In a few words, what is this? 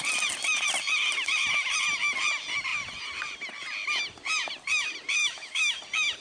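birds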